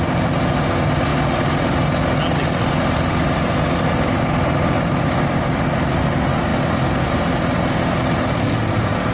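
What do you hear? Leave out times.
New Holland TR96 combine running steadily with its threshing rotors turning, clearing out the last of the tough, wet straw that had plugged the right-hand rotor.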